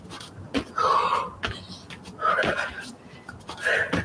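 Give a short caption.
A woman panting and blowing out hard breaths as she does burpees on an exercise mat.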